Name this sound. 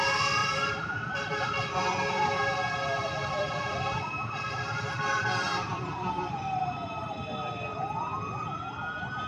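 siren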